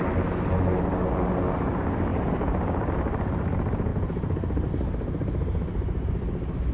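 Sikorsky S-58T helicopter running nearby, its rotor beating in an even pulse. It eases off slightly in loudness over the few seconds.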